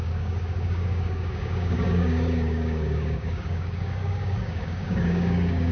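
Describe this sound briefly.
Caterpillar 3306 diesel engine of a heavy truck running, its speed and loudness rising and falling in steps.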